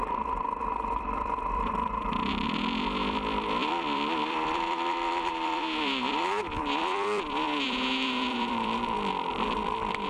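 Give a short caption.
Motocross dirt bike engine being ridden hard, its pitch repeatedly climbing and dropping as the rider opens and shuts the throttle and shifts, over a steady high whine.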